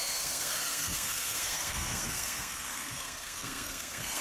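Brushless electric RC buggy driving hard up a sand dune, its motor whining and its tyres spraying sand, over a steady hiss with irregular low rumbles.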